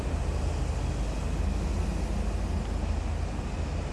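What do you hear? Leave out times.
A passing electric rail vehicle.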